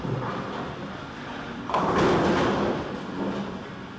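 Bowling ball rolling down a wooden lane with a low rumble, then crashing into the pins about two seconds in, followed by a short clatter; a smaller knock near the end.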